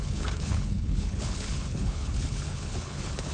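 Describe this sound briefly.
Tropical-storm wind gusting and buffeting the microphone.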